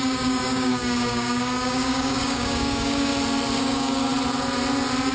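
Hexacopter's electric motors and propellers humming steadily in flight, heard up close from the camera on board; one strong buzzing tone with a stack of overtones whose pitch wavers slightly.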